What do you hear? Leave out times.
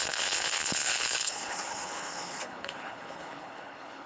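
MIG welder arc crackling and sizzling as it lays a continuous seam weld along steel plate. There are two runs.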